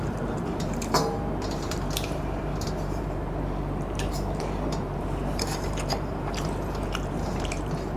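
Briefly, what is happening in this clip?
Mouth sounds of a man chewing panta bhat, watery fermented rice, eaten by hand, with scattered small clicks as his fingers stir and scoop the rice in a steel plate. A steady low hum underlies it.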